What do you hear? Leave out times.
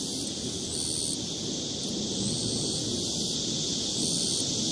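Summer insects droning in a steady high pitch.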